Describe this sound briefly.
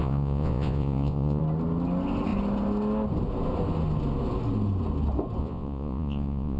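BMW E36 325i's inline-six engine under hard driving, heard from inside the stripped cabin.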